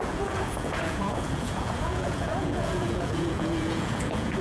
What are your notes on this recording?
Recorded july 4th, 2008. project: "hasenbrot - a private sound diary"